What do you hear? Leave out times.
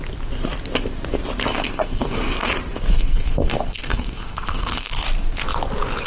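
Close-miked chewing of cheesy pizza: irregular crunchy bites and wet mouth clicks picked up by a lavalier microphone held right at the mouth.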